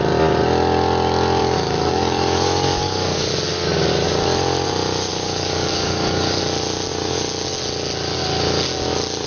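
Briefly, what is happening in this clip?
Two-stroke brush cutter engine running steadily while its 40 cm metal blade cuts short grass; the engine note wavers a little as the blade swings through the cut.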